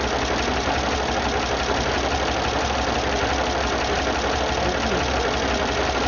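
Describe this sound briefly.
Early vintage car's inline engine, its overhead valve gear open to view, idling steadily.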